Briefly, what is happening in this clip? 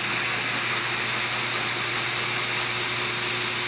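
AT500H seed treating system running: steady motor and conveyor hum with a continuous mechanical hiss.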